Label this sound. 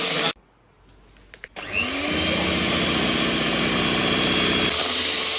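hand mixer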